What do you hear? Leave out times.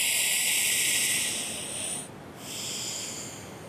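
A woman doing a pranayama breath, inhaling through puckered lips and exhaling through her nose.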